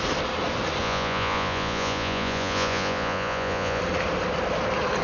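Steady outdoor background hiss with a constant low hum and some wind on the microphone; a few faint high chirps near the end.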